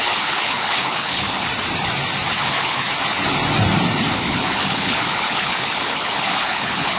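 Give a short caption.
Heavy thunderstorm rain pouring down in a steady loud hiss.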